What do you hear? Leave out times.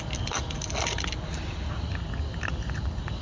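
Cats eating from a ceramic bowl.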